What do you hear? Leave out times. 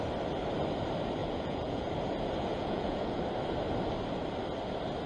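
Low, steady rush of wind on the microphone and surf washing against the rocks below a sea cliff, with no distinct events.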